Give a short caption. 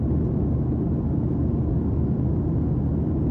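Steady, loud cabin noise inside a Boeing 737-700 in flight: the low rush of airflow and the drone of its CFM56-7B engines, unchanging throughout.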